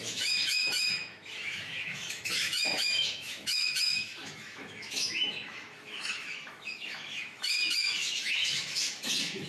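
Small caged parrots squawking and chirping, in bursts of rapid, shrill calls several times a second, loudest near the start, from about 2.3 to 4 seconds in and again near 8 seconds.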